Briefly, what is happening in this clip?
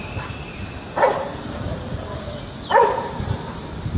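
A dog barking.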